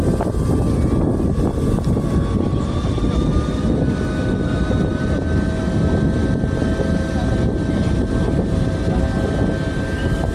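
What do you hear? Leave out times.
A passenger riverboat's engine running steadily under way, with heavy wind buffeting the microphone and a few faint steady tones from the engine.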